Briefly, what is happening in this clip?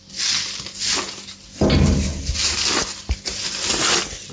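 Straw broom sweeping a packed-dirt yard: runs of short, scratchy strokes.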